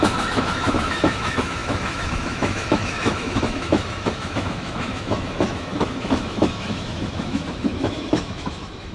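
Wheels of a 2 ft narrow gauge train's coaches clicking over rail joints as the coaches roll past, a clickety-clack over a steady rumble that fades as the last coach goes by.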